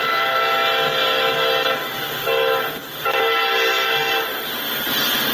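A diesel locomotive horn on the lead EMD SD40-2 sounds a long blast, a short one and a third blast ending about four seconds in. Under it runs the steady noise of tank cars rolling past on the rails.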